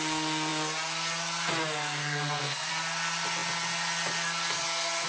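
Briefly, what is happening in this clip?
Electric random orbital sander running against wood, a steady motor hum with sanding noise.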